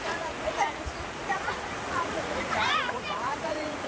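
Muddy floodwater rushing steadily around people wading through it, with high-pitched shouting voices of children over the top, loudest about three seconds in.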